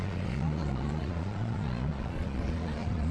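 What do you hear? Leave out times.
Steady low hum of a motor vehicle engine running nearby, with people talking in the background.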